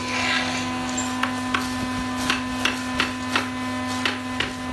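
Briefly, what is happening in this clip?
Wooden mallet tapping a carving chisel into hardwood, cutting a flower outline by hand.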